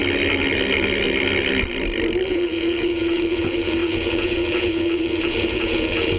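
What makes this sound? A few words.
rolling wheels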